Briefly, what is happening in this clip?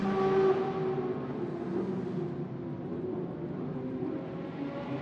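Mercedes-Benz CLK DTM (C209) race car's naturally aspirated 4.0-litre AMG V8 at racing speed, its revs rising and falling repeatedly through upshifts and downshifts over several shots.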